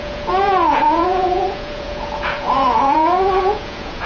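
Baby cooing in two long drawn-out vocal sounds that swoop up and down in pitch, the baby's 'singing'. A faint steady high hum runs underneath and fades out near the end.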